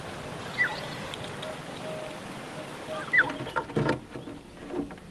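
Squirrel foraging and gnawing at nuts and corn on a wooden board: a faint cluster of crunching, scraping clicks in the second half. A short downward-sliding bird chirp sounds twice over a faint outdoor hiss.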